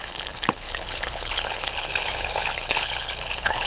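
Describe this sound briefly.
A piece of chicken deep-frying in grease in a cast iron Dutch oven.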